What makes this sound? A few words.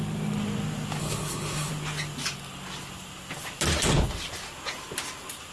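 door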